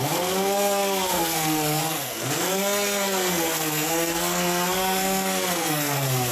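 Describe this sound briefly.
Two-stroke chainsaw cutting into a large block of wood.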